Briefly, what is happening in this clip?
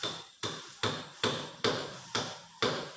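Hammer striking metal during an engine overhaul. A few scattered knocks come first.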